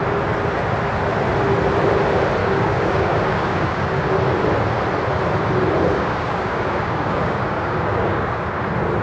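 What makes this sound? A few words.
traffic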